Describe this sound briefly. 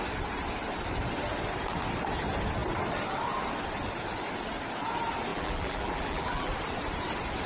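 Floodwater rushing through a street: a steady rush of moving water.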